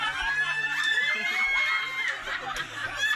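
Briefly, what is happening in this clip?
A group of people laughing loudly together, with high shrieks and squeals of laughter among them.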